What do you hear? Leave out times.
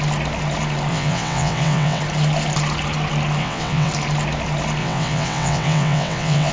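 Small fountain jets spraying and splashing steadily into a shallow stone pool, with a steady low hum underneath.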